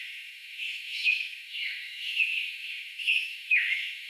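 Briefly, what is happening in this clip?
Birds chirping.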